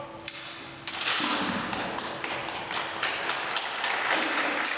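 A single sharp knock about half a second in, then audience applause, many hands clapping, starting about a second in and continuing.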